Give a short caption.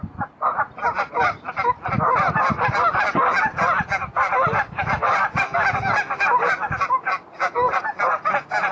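A large flock of waterfowl calling continuously.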